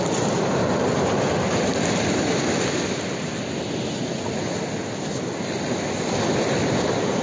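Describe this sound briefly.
Small sea waves breaking and washing up over a pebble beach.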